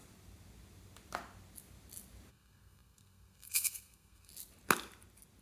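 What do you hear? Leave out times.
Slime and a plastic toy container being handled.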